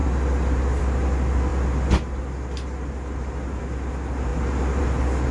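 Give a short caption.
Steady cabin noise inside an Airbus A320 in flight.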